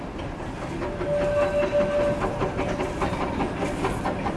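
Narrow-gauge steam locomotive running slowly under steam, its exhaust beats coming in a steady rhythm and growing louder about a second in. A steady high tone is held for about a second soon after.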